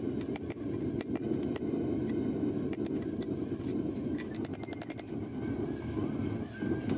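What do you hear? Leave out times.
Hand hammer striking a red-hot 5160 high-carbon steel knife blank on an anvil, forging the blade: a quick, steady run of metallic blows. Underneath is a steady low rushing noise.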